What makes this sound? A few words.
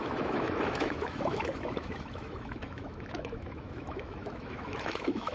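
water splashing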